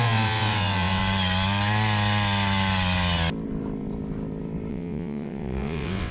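Power ice auger running hard as it bores through the ice, its pitch sagging and recovering under load. About three seconds in it drops to a lower, quieter run as the auger is lifted out, then rises again near the end.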